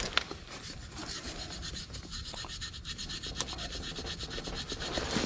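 Handling noise: hands rubbing and tugging at the compressor wiring inside a heat pump's outdoor unit, with a knock right at the start and a sharp click just after.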